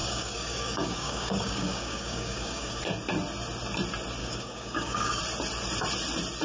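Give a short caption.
Chopped seasonings sizzling in hot oil in an aluminium pressure-cooker pot, with a steady hiss and a wooden spoon knocking and scraping against the pot as it is stirred.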